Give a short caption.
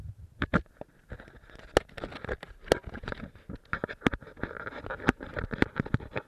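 A climber's gloved hands, boots and body scraping and knocking against rock while scrambling, close to the microphone.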